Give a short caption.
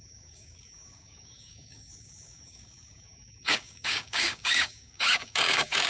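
Cordless drill driving screws into thin wooden trellis strips in short trigger bursts.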